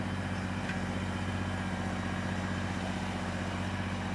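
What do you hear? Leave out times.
Farm tractor's diesel engine running steadily under load while pulling a disc harrow.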